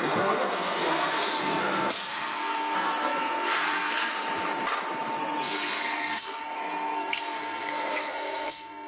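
Automatic forging press line running: a steady, loud machine noise with a constant whine, broken by a few sharp clanks.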